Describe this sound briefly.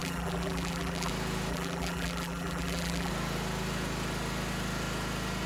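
Tractor engine running steadily at an even speed, with no revving or change in pitch.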